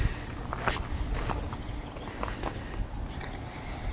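Footsteps on gravel, a few irregular crunches, over a low steady rumble.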